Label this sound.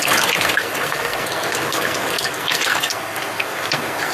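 sink washing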